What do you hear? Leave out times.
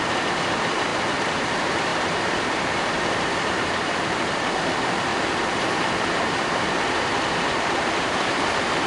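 Class 50 diesel locomotive's English Electric 16-cylinder engine running as the locomotive draws slowly closer, getting steadily louder.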